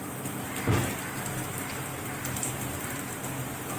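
Semolina-coated corn cutlets sizzling gently as they shallow-fry in oil in a nonstick pan, a steady fine crackle, with one dull knock about a second in.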